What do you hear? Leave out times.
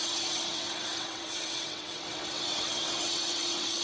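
Ryobi 1400-watt 60-litre wet and dry vacuum running, a steady motor whine under a loud hiss of rushing air.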